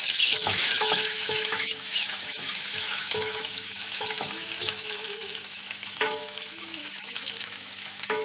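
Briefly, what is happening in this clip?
Halved boiled eggs frying in hot oil in a stainless steel pot, sizzling, while a wooden spoon stirs them with scattered knocks and scrapes against the pot. The sizzle slowly dies down over the stretch.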